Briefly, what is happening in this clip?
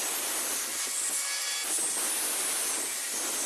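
Angle grinder with a cut-off disc cutting a steel sheet-metal door panel.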